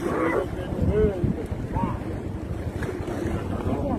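Wind buffeting the microphone over small waves in shallow sea water, with a few short rising-and-falling voice-like calls about half a second, a second and two seconds in.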